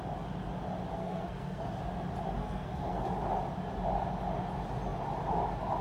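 MRT Kajang Line metro train running between stations, heard from inside the carriage: a steady rolling rumble over a low hum.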